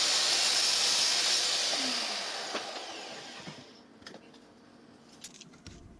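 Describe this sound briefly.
DeWalt sliding mitre saw cutting pine bed slats to length.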